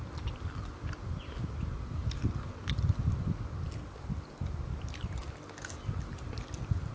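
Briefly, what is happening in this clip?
A small dog eating pieces of bacon sandwich close to the microphone, with repeated bites, chewing and jaw clicks throughout and a low rumble underneath.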